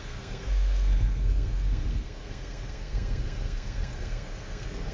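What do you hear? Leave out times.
Inside a car's cabin while driving slowly.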